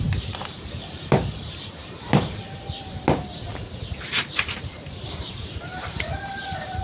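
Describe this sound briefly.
Plastic plant pots shuffled across and set down on a concrete floor, with several sharp knocks.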